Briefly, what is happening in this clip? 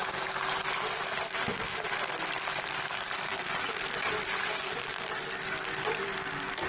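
Hot pan of sautéed vegetables sizzling as water is poured in, the sizzle slowly dying down. A few sharp taps come through it.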